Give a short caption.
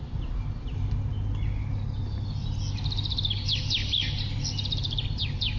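A spoon stirring and scraping a dry, cooking filling in a metal pot, with a small bird chirping over it; after an abrupt cut.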